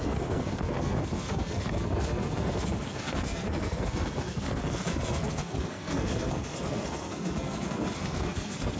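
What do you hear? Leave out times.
Passenger train running at speed, heard at an open carriage window: a loud, steady rush of wheels on the rails and air streaming past.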